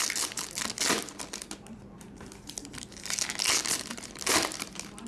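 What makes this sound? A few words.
foil wrapper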